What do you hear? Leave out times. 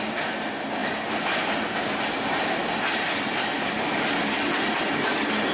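Diesel-hauled Bangladesh Railway intercity train, the Chitra Express, rolling past close by along the platform. Its coach wheels clack over the rail joints in a steady, loud run.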